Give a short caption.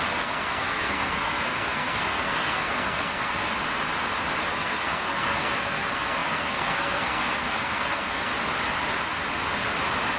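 Steady, loud background noise of an industrial process plant: an even hiss with a faint hum beneath it that does not change.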